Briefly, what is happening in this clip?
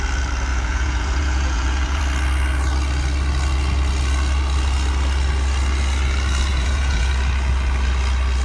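Heavy diesel construction machinery running steadily.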